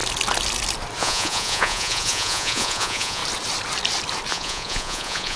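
Water trickling and splashing steadily while dishes are washed by hand, with a few light clicks.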